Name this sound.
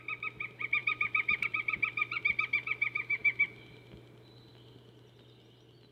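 bird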